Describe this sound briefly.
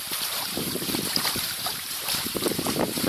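Wind buffeting the phone's microphone.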